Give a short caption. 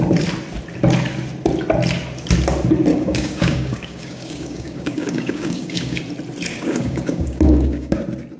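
Tap water running into a bathroom sink, unsteady in level, with a few louder bumps.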